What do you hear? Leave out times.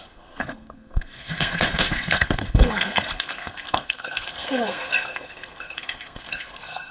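Popped popcorn tipped out of an electric popcorn popper's clear plastic dome into a glass bowl: a few clicks of the popper being handled.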